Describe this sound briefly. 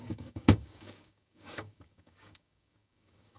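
HP Compaq CQ56 laptop's plastic case being handled and turned over on a desk: scattered knocks, taps and clicks.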